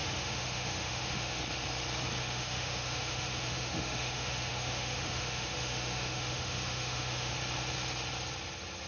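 Fishing boat's engine running steadily as the boat motors along a river, its level dipping slightly near the end.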